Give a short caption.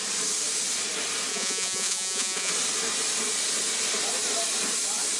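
Narrow-gauge steam tank locomotive pulling a train of coaches, its cylinder drain cocks blowing off a continuous hiss of steam that grows steadily louder as it draws near.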